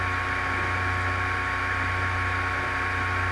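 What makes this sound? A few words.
electrical hum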